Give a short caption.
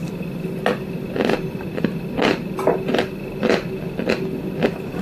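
Close-up crunching as a crumbly white lump of edible mineral ('Zefirka') is bitten and chewed: irregular sharp crunches and clicks.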